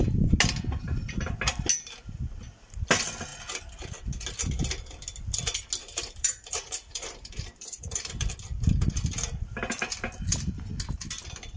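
Metal clinking and jingling as a hay tedder's rotor hub and chains are unbolted with a wrench: a run of sharp clicks and ringing jingles. A low rumble comes at the start and again near the end.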